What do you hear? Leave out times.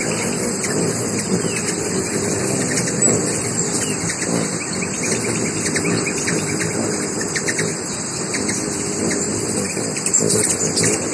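Steady, faint, high-pitched chorus of insects that goes on without a break, with faint short chirps here and there.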